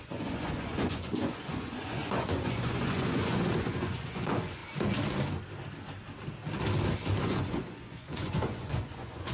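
Lego combat robots fighting: the small electric motors run, and the plastic bricks clatter and knock as the robots ram and shove each other. Two sharp knocks about half a second apart nearly four and a half seconds in are the loudest.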